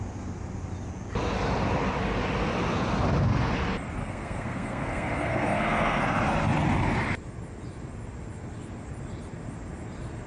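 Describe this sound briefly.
Street ambience of passing road traffic, broken into several stretches that start and stop abruptly.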